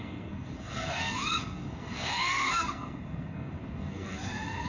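GEPRC Mark5 freestyle FPV quadcopter's motors and propellers heard from the ground: three bursts of rising whine as the throttle is punched, the middle one loudest, over a steady low hum.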